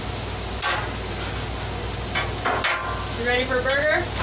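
Burger patties and onions sizzling on a Blackstone flat-top griddle, with metal spatulas scraping and clacking against the steel plate several times as the onions are stirred.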